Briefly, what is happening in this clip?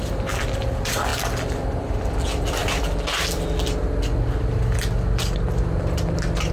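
Footsteps crunching through dry leaves and debris, with irregular crackles and snaps, over a steady low rumble.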